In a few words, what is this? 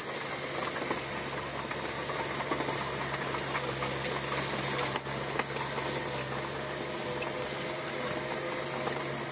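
bulldozer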